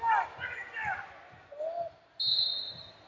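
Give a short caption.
Arena sound of a wrestling bout: repeated dull thuds on the wrestling mats and voices calling out, echoing in a large hall.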